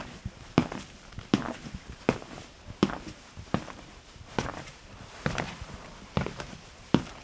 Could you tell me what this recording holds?
Sound effects > Human sounds and actions
Footsteps, Slow Walk to Run
The Sound of Footsteps on a Wood, Laminate Floor, going from a Slow Walk to a Light Run. Recorded with a ZOOM H6 and a Sennheiser MKE 600 Shotgun Microphone. Go Create!!!
footsteps, running